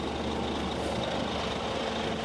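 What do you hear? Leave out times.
Scania R400 truck's inline-six diesel engine idling steadily.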